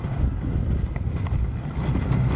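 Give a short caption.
Wooden roller coaster train rumbling and clattering along its wooden track at speed.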